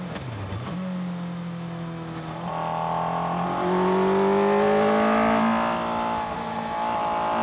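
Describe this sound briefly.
Suzuki Hayabusa inline-four motorcycle engine of a Raptor R kit car at speed on track, heard from the cockpit.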